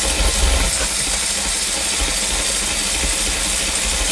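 Cordless power driver running steadily on a long socket extension, spinning the old kitchen faucet's 9/16-inch mounting nut off its threaded stud.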